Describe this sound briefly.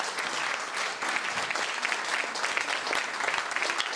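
Audience applauding steadily, a dense patter of many hands clapping, with voices mixed in.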